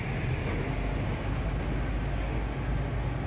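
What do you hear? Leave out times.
Mercedes-Benz Citaro diesel city bus running as it drives slowly up to the stop: a steady low engine rumble with road noise.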